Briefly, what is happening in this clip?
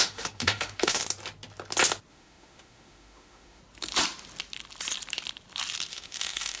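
Slime being torn, squeezed and crushed by hand.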